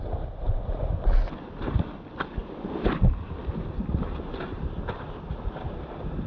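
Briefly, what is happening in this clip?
Wind buffeting the microphone in gusts, a steady low rumble broken by irregular knocks and thumps.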